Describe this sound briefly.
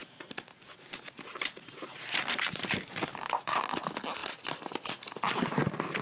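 Close-up handling of a manga volume and its packaging.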